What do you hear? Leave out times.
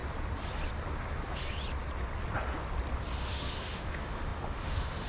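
Wind buffeting the microphone over the steady rush of river water, with four short high hissing sounds spread through it.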